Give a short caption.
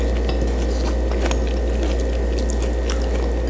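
A person chewing and biting food close to the microphone: many small wet clicks and light crunches scattered throughout, over a steady low hum.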